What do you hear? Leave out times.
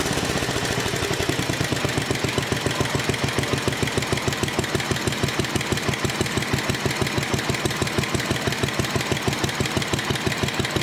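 Tecumseh HH100 10 hp single-cylinder engine running on a freshly fitted aftermarket carburetor while its low-speed jet is being adjusted.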